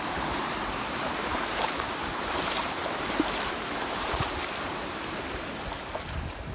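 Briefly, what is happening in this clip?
Small ocean waves breaking and washing in over shallow sand.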